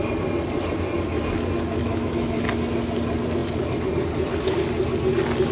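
Bachmann three-truck Shay large-scale model locomotive running along garden track: a steady mechanical hum from its motor and gearing, with a few faint clicks.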